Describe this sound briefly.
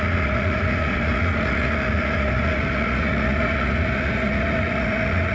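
Off-road vehicle engine running steadily while driving on a dirt trail.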